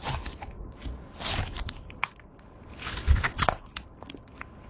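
Slime being squeezed and stretched by hand, giving sticky crackles and pops in several short bursts, the loudest about three and a half seconds in.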